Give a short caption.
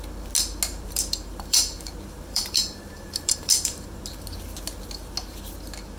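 A clear PVC Squiddy-U clone balisong trainer being flipped by hand. The plastic handles clack together and against the pins in sharp, irregular clicks.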